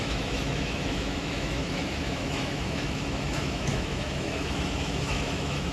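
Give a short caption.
Passenger train's CRRC coaches rolling slowly on the rails, heard from an open doorway: a steady rumble and rattle of wheels on track with occasional clicks over rail joints.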